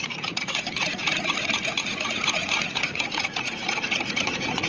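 Wire balloon whisk beating eggs in a ceramic bowl: a fast, continuous clatter of the wires against the bowl.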